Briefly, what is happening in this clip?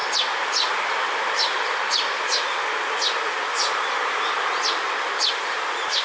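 Juvenile Eurasian tree sparrow chirping.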